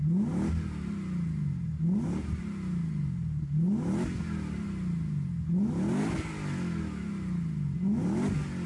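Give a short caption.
Lexus IS-F's V8 free-revving through its aftermarket exhaust while the car stands still: a few spaced blips.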